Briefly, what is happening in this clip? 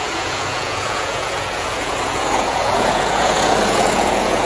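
Motorized cardboard model train running on cardboard track.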